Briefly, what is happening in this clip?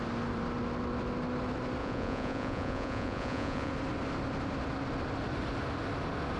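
Onboard sound of a Formula Vee race car's 1200cc Volkswagen air-cooled flat-four engine running hard at racing speed, with a heavy rush of wind and road noise.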